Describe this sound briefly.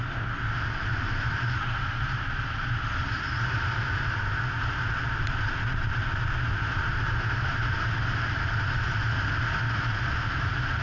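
Wind rushing over a bike-mounted camera's microphone at speed on a road-bicycle descent, with road noise: a steady low rumble with a band of hiss above it. There are a few brief knocks.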